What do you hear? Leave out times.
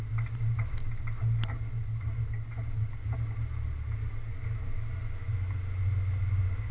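Low, steady rumble of a 4x4 driving slowly along a rough dirt trail, picked up by a GoPro mounted on the vehicle.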